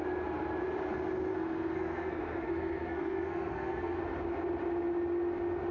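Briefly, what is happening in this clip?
Tokyu 8500 series electric train heard from inside the car as it accelerates.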